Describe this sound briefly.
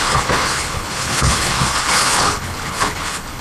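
Hockey card packs and cards being handled on a counter: soft rustling and sliding with a few light clicks.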